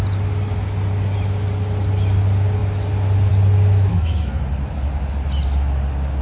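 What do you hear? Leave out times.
A loud, low, steady droning hum from an unseen source.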